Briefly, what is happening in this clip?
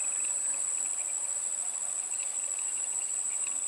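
Insects trilling: a steady, high-pitched drone.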